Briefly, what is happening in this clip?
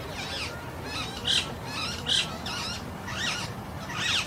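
Alexandrine parakeet chicks calling.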